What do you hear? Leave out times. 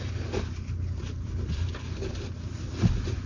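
Shop towel wiping a differential case: cloth rubbing.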